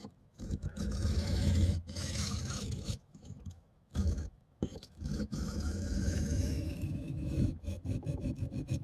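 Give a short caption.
Steel knife blade scraping back and forth across a wet sharpening stone in freehand strokes.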